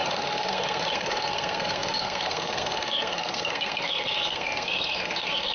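Fast, even mechanical clatter with a steady hum, like a running film projector, slowly getting quieter. From about halfway in, small birds chirp in quick short calls over it.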